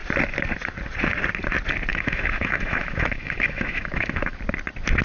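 Rubbing, rattling and clicking of a GoPro camera worn on the collar of a running Boston terrier, its housing shaken and scraped as the dog moves. A loud knock near the end.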